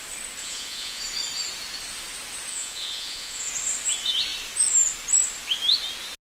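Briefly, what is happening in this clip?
Birds chirping and whistling in short, high calls and trills over a faint steady hiss.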